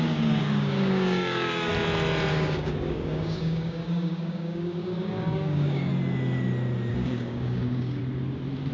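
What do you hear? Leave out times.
Racing cars passing at speed one after another. Each engine climbs in pitch as it accelerates and drops away as the car goes by.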